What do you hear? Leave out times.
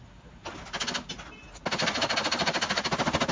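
Hammer blows on a car's sheet-metal wheel arch, a panel beater knocking the crash damage back into shape cold.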